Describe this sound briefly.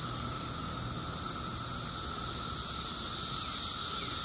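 Chorus of periodical cicadas in the trees.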